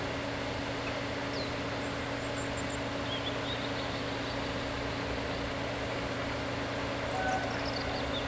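A steady low hum with a faint rushing background, while small birds chirp briefly now and then.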